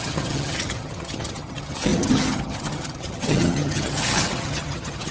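Packaging being handled: a cardboard box and the plastic wrapping around an electrical changeover switch rustle and crinkle as the unit is pulled out. There are two louder bumps, about one and a half seconds in and again near the middle.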